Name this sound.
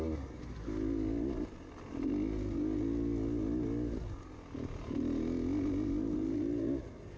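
dirt bike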